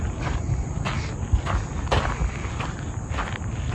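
Footsteps on a gravel path, about two steps a second, soft against a faint outdoor background.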